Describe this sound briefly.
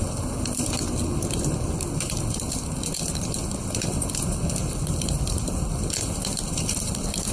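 Wood fire crackling in a fireplace, with constant small pops and snaps, over a low wind that swells and dies away in slow waves.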